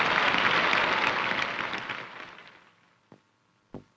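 Cricket crowd applauding: dense clapping that dies away over about a second and is gone before the last second. Two short faint clicks follow near the end.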